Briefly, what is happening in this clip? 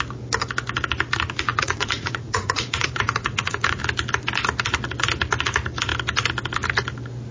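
Fast touch-typing on a Keychron Q11 split mechanical keyboard with factory-lubed Gateron Brown switches: a dense, even stream of muted taps that breaks briefly a few times.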